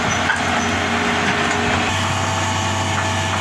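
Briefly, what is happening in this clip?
Hitachi EX200 excavator's diesel engine running steadily while the machine works its way onto a lowbed trailer, with a few light knocks.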